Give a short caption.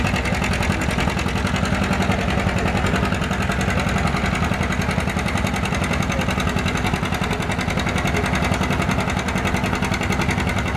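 John Deere two-cylinder tractor engine running steadily and loud, labouring under heavy load as it drags a weight-transfer pulling sled.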